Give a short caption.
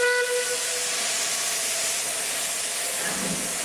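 Metropolitan Railway No. 1, an E class 0-4-4T steam tank locomotive, hissing steam.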